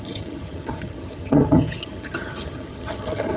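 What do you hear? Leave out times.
Handling of a steel vernier caliper and a metal sleeve on a tabletop: light rubbing and small clicks.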